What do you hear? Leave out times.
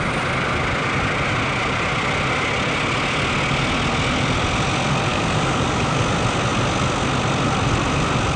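Single-engine turboprop engine of a turbine-converted Lancair Legacy being started: a high turbine whine rises in pitch as the engine spools up and the propeller starts turning.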